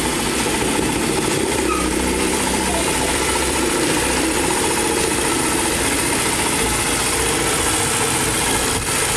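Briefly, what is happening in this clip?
Honda Monkey minibike's single-cylinder four-stroke engine idling steadily.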